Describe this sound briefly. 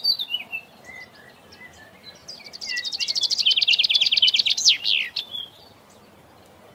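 Songbirds singing: short phrases of quick chirping notes.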